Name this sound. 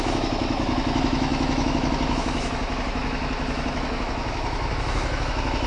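motorcycle engine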